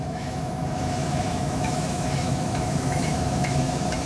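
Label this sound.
griddle sizzle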